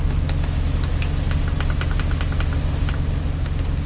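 Short plastic clicks of a Fire TV Stick remote's direction pad and select button being pressed again and again, with a quick even run of about eight clicks a second in the middle.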